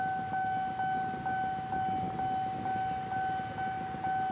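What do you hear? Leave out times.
Railway level-crossing warning alarm sounding with the barrier down: one steady high tone that pulses in a regular beat, over a low rumble of waiting traffic and the approaching train.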